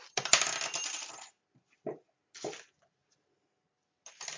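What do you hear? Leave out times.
Plastic cutting plates and thin metal dies of a die-cutting machine being handled and set down.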